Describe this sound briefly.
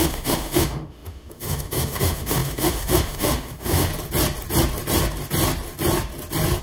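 Peeled cucumber being grated down the coarse side of a stainless steel box grater.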